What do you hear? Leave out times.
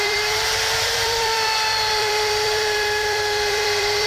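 Small electric router running with a steady high whine while its bit cuts a slot into a cast-iron brake disc.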